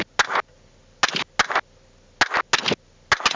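Rifle shots fired from a helicopter at hogs: about nine sharp cracks in quick, irregular succession, several of them in pairs.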